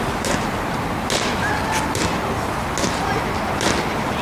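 Boxing gloves smacking into handheld focus mitts during pad work: six sharp smacks spaced about a second apart, two of them close together about two seconds in.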